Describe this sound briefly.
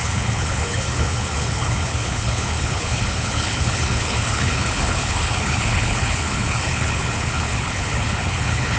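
Passenger coaches of a steam-hauled train rolling steadily past along the platform: a continuous low rumble of wheels on rail.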